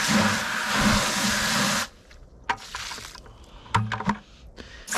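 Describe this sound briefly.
Garden hose spraying water in bursts, switched on and off.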